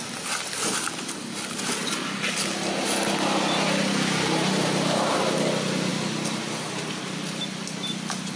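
A motor engine running steadily, swelling to its loudest about halfway through and then fading, with scattered light clicks and rustles.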